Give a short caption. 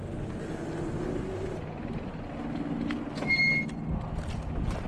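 Razor MX500 electric dirt bike being ridden: the electric motor whines, its pitch rising and falling with speed, over a steady rumble of wind on the microphone and tyres on rough ground.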